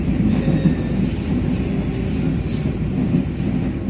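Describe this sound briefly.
Nagoya Municipal Subway N1000-series train running: a steady low rumble of wheels on rail.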